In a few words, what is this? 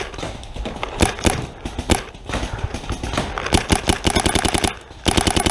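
paintball marker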